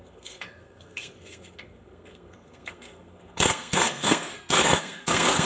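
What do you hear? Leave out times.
Pneumatic impact wrench on a long extension hammering at bolts under the vehicle.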